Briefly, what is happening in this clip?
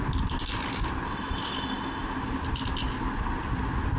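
A metal blade scraping a soft slate triangle dry, with irregular scratchy strokes and small clicks as flakes of slate chip off.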